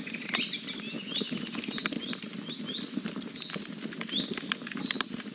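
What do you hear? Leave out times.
A wood campfire crackles with frequent sharp pops over a steady low rush of flame, while small birds sing repeated chirping phrases.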